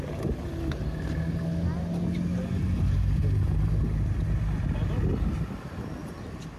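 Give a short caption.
A motor vehicle's engine passing close by on the street.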